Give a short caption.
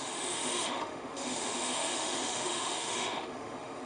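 Small spindle gouge cutting a spinning bigleaf maple bell blank on a wood lathe: a hissing, scraping cut in repeated passes, broken by many brief gaps, with the lathe's steady hum underneath.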